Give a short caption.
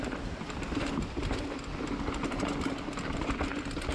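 Mountain bike rolling down rocky dirt singletrack: tyres crunching over dirt and stones and the bike clattering and knocking over rocks and roots.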